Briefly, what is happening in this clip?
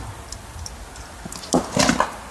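A few faint, sharp clicks and crunches over near silence.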